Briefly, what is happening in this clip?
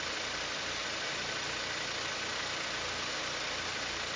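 Car engines idling in a queue at closed level-crossing barriers.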